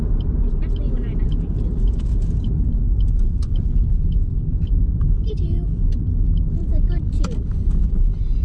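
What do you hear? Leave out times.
Steady low road and engine rumble heard from inside the cabin of a car driving along a street, with no sharp events standing out.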